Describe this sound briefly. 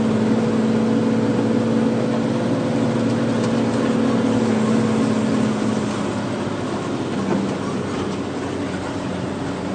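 A vehicle's engine drones steadily, heard from inside the cabin on a rough dirt road.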